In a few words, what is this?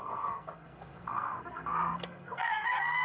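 chicken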